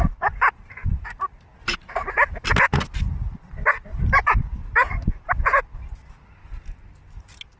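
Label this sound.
dog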